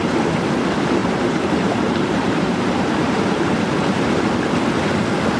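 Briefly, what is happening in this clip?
Steady rushing of a small stream tumbling over rocks.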